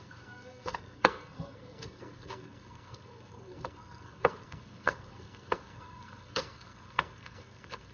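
Wooden spatula knocking and scraping against a wok as day-old rice is stirred and broken up, with a faint steady sizzle of frying underneath. The knocks come irregularly, about one every half second to a second, the loudest a little under one and a half seconds in.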